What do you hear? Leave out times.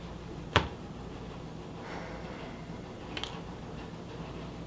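A wallet being handled and put down on a table.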